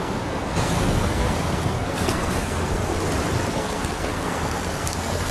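Steady rushing wash of small waves against a lava-rock shoreline, with one brief click a bit under two and a half seconds in.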